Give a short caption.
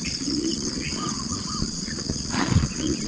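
A steady, high-pitched chorus of insects trilling without a break.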